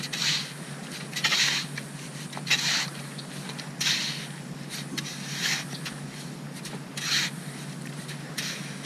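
Shovel blade scraping and cutting through wet sand in repeated strokes, about once a second.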